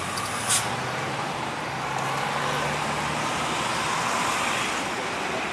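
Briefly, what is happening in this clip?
Steady road traffic noise, with a low engine hum and a swell of passing-vehicle noise.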